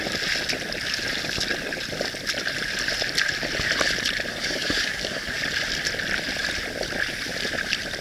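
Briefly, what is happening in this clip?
Calm sea water lapping and trickling around a kayak, with many small splashes and drips over a steady hiss.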